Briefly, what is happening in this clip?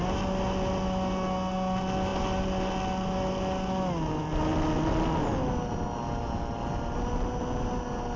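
Brushless electric motor and propeller of an RC flying wing, heard from the on-board camera, whining at a steady pitch.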